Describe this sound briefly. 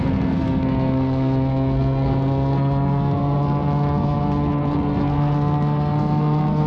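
Yamaha XSR900's inline-three engine through an Arrow aftermarket exhaust, heard close to the silencer while riding: a steady exhaust drone whose pitch climbs slowly.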